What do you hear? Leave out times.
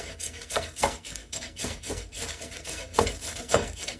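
Steel knife blade scraped repeatedly and irregularly down a ferro rod, each stroke a short scrape, throwing sparks to light a beeswax fire starter.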